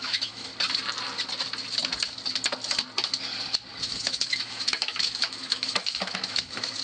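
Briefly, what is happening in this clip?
Trolling reels clicking and ratcheting in rapid, irregular runs as hooked fish are reeled in. Under them is the steady hum of idling outboard engines.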